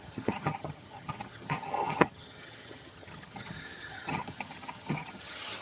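Footsteps crunching through dry fallen leaves, in uneven strokes, with a single sharp knock about one and a half seconds in and a stretch of leaf rustling near the end.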